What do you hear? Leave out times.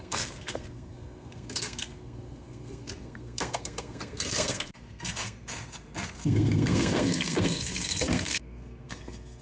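Kitchen prep sounds: clinks of cutlery against dishes and a butter knife scraping as it spreads butter on slices of bread and toast.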